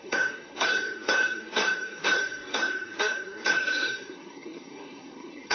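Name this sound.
hammer on anvil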